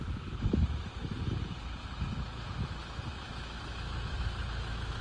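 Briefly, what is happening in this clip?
Kenworth prime mover's diesel engine idling with a steady low rumble.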